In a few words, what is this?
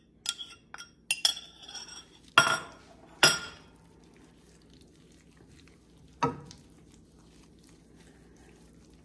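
spoon and bowl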